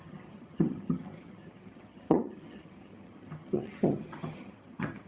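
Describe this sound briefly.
Wooden rolling pin and hands knocking and thudding on a table while strudel dough is rolled and pressed out: about a dozen short, irregular knocks.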